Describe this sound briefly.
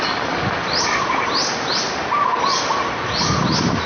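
Several small birds chirping and calling, with quick runs of sharp high chirps and lower chattering notes between them.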